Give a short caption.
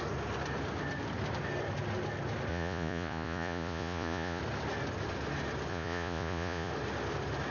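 Old tractor's engine running steadily while the tractor is driven along in fourth gear, heard from the driver's seat.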